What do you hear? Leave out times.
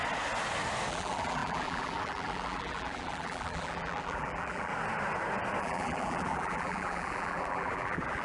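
Road traffic passing on a wet road: a steady hiss of tyres that swells and fades as vehicles go by.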